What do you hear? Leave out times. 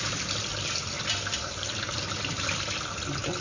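Tap water running steadily into a kitchen sink, with a few light knocks.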